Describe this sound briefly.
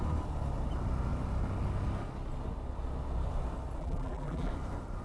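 Motorcycle engine running at riding speed, with wind noise over the microphone.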